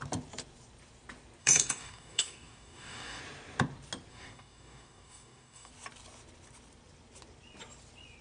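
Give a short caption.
Scattered sharp metallic clicks and clinks as a drill bit and drill chuck are handled and set up on a metal lathe.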